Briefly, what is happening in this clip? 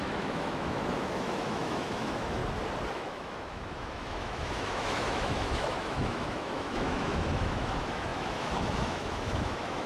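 Sea surf washing and breaking over a rocky shore, rising and falling with a few louder surges, with wind buffeting the microphone.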